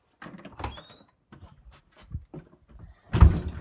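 A door squeaking briefly about a second in and shut with a heavy thud near the end, with footsteps and knocks in between.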